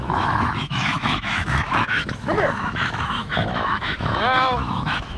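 Two Staffordshire Bull Terriers play-fighting up close: noisy breaths and growly scuffling with knocks of fur and collar against a harness-mounted camera, and two short whining yelps, one about halfway through and one near the end.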